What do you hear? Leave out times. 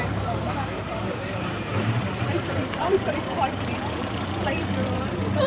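Classic cars driving slowly past one after another, engines running, with spectators chatting.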